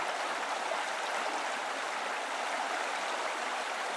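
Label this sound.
stream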